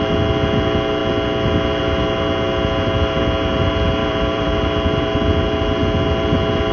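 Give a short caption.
Saturn V launch rumble, a steady low roar, with a hum of several held tones over it.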